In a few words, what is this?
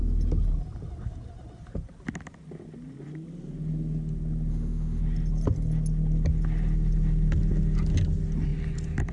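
boat motor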